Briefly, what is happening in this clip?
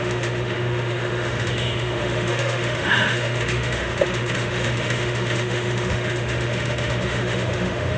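Steady low machine hum, like a small motor running, with a few faint clicks and soft eating noises now and then.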